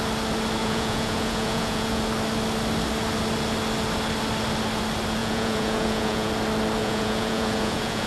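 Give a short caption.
Parkzone Sport Cub RC plane's electric motor and propeller running at a steady throttle, heard from a camera on board, under heavy wind rush over the microphone.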